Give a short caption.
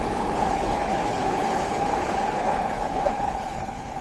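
A Tobu Skytree Line train passing on the elevated concrete viaduct.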